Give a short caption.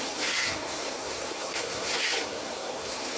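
Wooden rolling pin rubbing over dough on a floured wooden tabletop.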